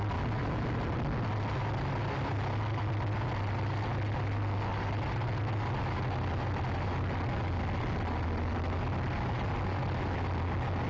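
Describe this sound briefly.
Radio-controlled quadcopter's electric motors and propellers droning loudly on the onboard camera's microphone, the pitch drifting up and down as the throttle changes.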